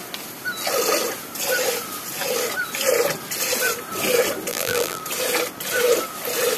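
A water buffalo being milked by hand, the milk squirting in short streams into a steel bucket at an even rhythm of about two squirts a second.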